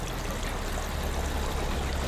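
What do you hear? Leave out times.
Twisted doughnuts deep-frying in hot oil.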